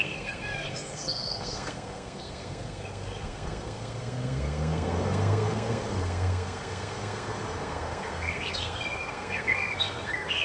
Rue Alphonse Daudet, Villeneuve-sur-Lot, France - Enregistrement sonore extérieur 01
Premier rec effectué en XY à la fenêtre de mon studio micros DM8-C de chez Prodipe (dsl) XLR Didier Borloz convertisseur UAD Apollo 8 Daw Cubase 10 pro . Pas de traitement gain d'entrée +42Db . Eléments sonores entendus essentiellement des oiseaux quelques véhicules et des sons de voisinage.